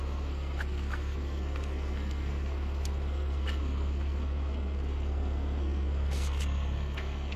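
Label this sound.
diesel engine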